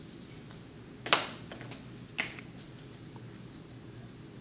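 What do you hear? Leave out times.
Whiteboard eraser and marker at work on a whiteboard: faint rubbing and scratching.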